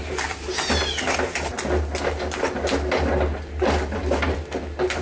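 A metal spoon scraping and knocking quickly against an aluminium kadai as sugar is stirred into thick cooked moong dal paste, with a few high squeaks about a second in.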